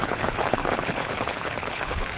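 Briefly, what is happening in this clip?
Steady rain falling, a dense crackle of many small drops.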